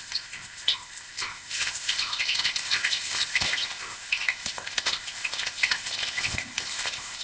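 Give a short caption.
Raw potato slices sizzling and crackling in hot oil in a large metal wok, with louder spells of crackling as more slices are dropped in.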